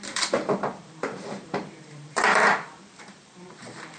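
Handling noises as metal shisha bottle-attachment parts are taken out of a padded zippered case: a cluster of small clicks and rustles in the first second, a few lighter ticks after, and one louder, short handling noise about two and a half seconds in.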